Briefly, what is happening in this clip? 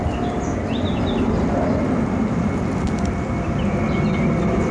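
Jet airliner descending to land, passing overhead. Its engines make a broad rumble that grows steadily louder as it comes nearer.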